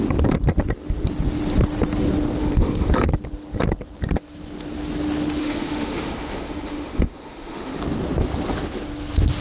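Snowboard sliding over groomed snow, with wind rushing over the microphone of a pole-held action camera, scattered sharp knocks and clicks, and a faint steady hum underneath.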